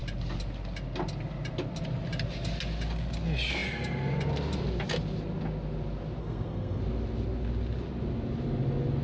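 Van engine running and road noise heard from inside the cab while driving, with scattered small clicks and rattles and a brief falling squeal about three and a half seconds in.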